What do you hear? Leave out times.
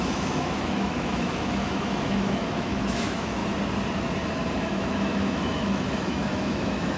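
JR East E7 series Shinkansen train rolling slowly past as it brakes to a stop: a steady rumble of wheels and running gear with a low hum.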